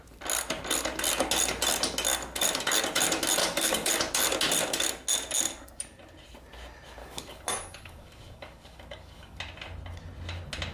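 Socket ratchet clicking rapidly for about five seconds as it undoes the 27 mm rear axle nut on a Triumph Tiger 800, then only a few faint scattered clicks.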